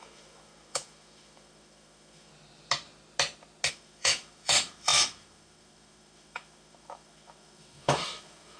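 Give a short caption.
Workbench handling of metal tools and parts during chainsaw crankshaft seal work.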